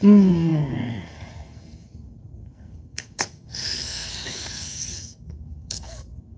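A young man's short wordless vocal sound, falling in pitch, close to a phone microphone, followed a few seconds later by two clicks and a long breathy puff of air against the microphone.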